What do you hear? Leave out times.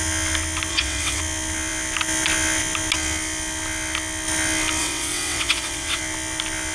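Truth Hardware Sentry II motorized window/skylight operator motor running steadily with a hum, driving the sash open on its learn cycle after a hard reset.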